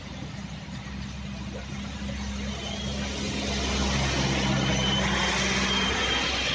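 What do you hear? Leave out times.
Motorcycles riding past on a flooded, rain-soaked road, their engines running and tyres hissing through the water, over a steady hiss of rain.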